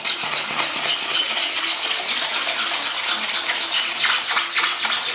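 Hand sanding a fiberglassed wooden wing panel: fast, even back-and-forth strokes, several a second, kept up steadily.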